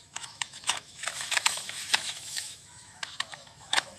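Hard plastic parts of a toy dinosaur being handled and pushed together, the head fitted onto the body: a string of irregular light clicks and scrapes.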